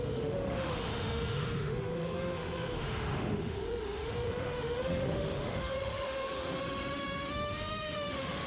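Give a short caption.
Armattan Marmotte FPV quadcopter's brushless motors and propellers heard from the onboard camera: a whine whose pitch rises and falls with the throttle, over rushing air noise.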